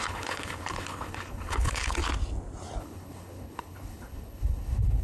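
Freeze-dried food pouch crinkling and rustling as it is handled, with a denser burst of crinkling about one and a half seconds in. Quieter handling follows, with a low bump near the end.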